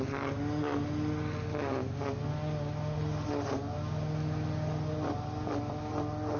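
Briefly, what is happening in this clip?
Electric string trimmer cutting grass, its steady motor whine dipping in pitch and recovering over and over as the line bites into the grass, with short ticks as it strikes.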